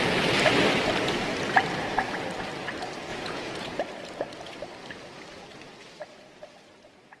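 Splashing water fading out steadily over about eight seconds, with scattered single water-drop plinks that carry on as the splash dies away.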